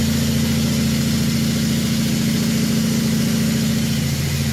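Heavy truck's diesel engine running steadily, a low, even drone heard from inside the cab.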